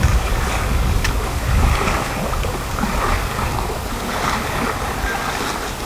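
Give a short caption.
Water sloshing and splashing as a bull moose wades through shallow lake water, over a low rumble of wind on the microphone.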